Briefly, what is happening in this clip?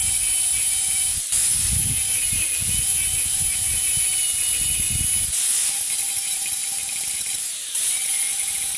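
Angle grinder with a cutoff wheel grinding into a steel railroad spike: a steady high motor whine under a loud hiss of cutting. The whine dips and recovers several times, and the sound breaks off briefly a few times.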